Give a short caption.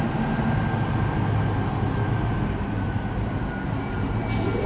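SSR diesel locomotive hauling a freight train through the station on a far track: steady engine rumble and wheel noise, with a thin high squeal running over it.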